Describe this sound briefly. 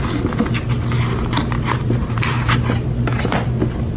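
Paper bills and a clear plastic zipper pouch being handled: soft rustling with a few sharp clicks and ticks.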